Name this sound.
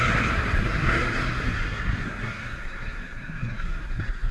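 skiing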